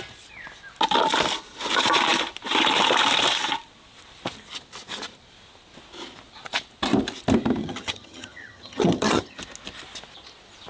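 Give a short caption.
Glowing embers being raked and scraped across the brick floor of a clay dome wood-fired oven with a long-handled rake.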